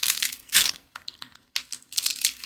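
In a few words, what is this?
clay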